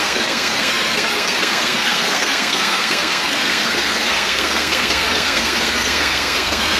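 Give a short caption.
Heavy rain falling steadily, a dense, even hiss of drops that does not let up.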